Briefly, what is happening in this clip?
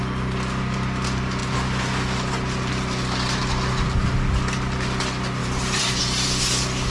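A steady engine hum runs throughout, with scattered knocks and clatters of lumber and tools from wall-framing work.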